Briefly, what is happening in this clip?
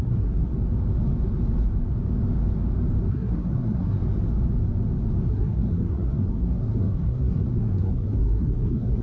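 Car driving at a steady pace: a continuous low rumble of road and engine noise.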